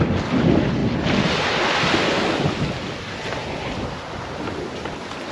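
Small waves washing up onto a sandy beach, one surging in and hissing away about a second in, with wind buffeting the microphone.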